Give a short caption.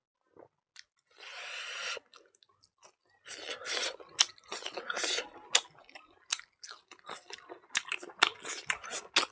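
Close-miked chewing of handfuls of rice and cooked silkworm larvae, with crunches and mouth clicks in irregular bursts separated by short pauses.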